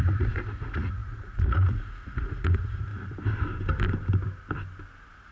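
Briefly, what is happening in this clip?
Wind buffeting the microphone of a moving action camera, a low rumble and hiss that comes and goes, with scattered sharp clicks and knocks.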